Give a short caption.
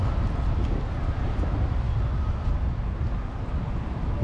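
Steady road-traffic noise with a low rumble of wind on the microphone.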